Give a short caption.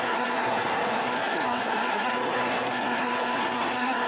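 MAZ snowplough truck's diesel engine running, heard from inside the cab.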